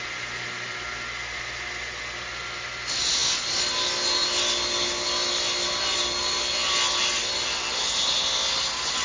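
Radial arm saw with a 72-tooth carbide blade running at speed, then, about three seconds in, cutting across a thick wooden stretcher to make a shoulder cut; the louder cutting noise runs for about six seconds and stops near the end.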